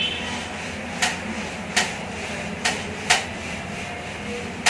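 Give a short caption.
Whiteboard duster erasing a whiteboard.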